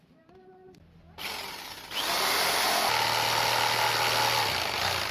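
Electric jigsaw cutting a curve through a 3.5 cm thick solid wooden board. It starts up about one and a half seconds in, runs loudest through the middle and tails off near the end.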